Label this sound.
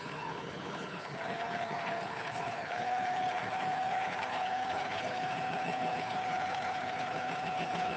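model boat motor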